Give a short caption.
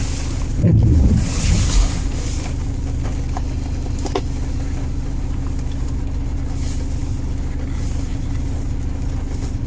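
Steady low hum inside a car's cabin as it sits idling in the rain, with the windscreen wiper swishing across the glass now and then.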